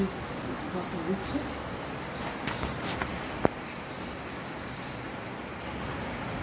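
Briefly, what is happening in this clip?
A steady high-pitched whine over a constant hiss.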